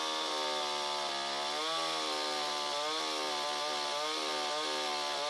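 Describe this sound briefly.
Vintage Mondial 657 two-stroke chainsaw cutting through a log, its engine note sagging under load and climbing again over and over. The chain is worn out but still cuts.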